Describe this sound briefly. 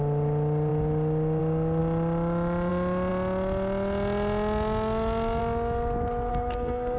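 BMW M5 E60's V10 engine heard right at its exhaust tips while accelerating.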